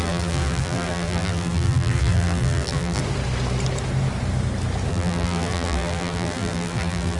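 Boat engine running steadily at trolling speed, with the wake churning behind the hull and wind on the microphone.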